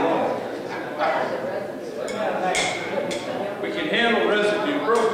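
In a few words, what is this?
crowd chatter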